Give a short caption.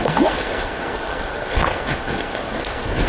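Shallow river running over stones while a hooked trout is played and drawn into a landing net.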